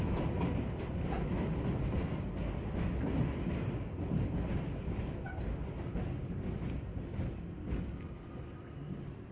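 New York City subway train running on an elevated line and slowing into a station. A dense rumble and wheel clatter eases off steadily, and faint high whines appear near the end as it comes to a stop.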